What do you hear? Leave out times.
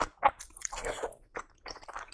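Close-miked mouth sounds of eating spicy dumplings and pickled slices.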